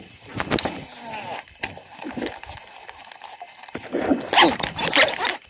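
Baitcasting reel being worked on a cast-and-retrieve: rasping runs of the spinning spool and cranked handle, a sharp click near two seconds in, and a longer stretch of cranking from about four seconds in.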